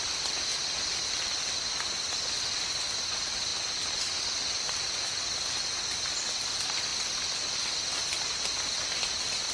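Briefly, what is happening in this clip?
Steady, high-pitched drone of insects in the forest, holding two pitches without a break.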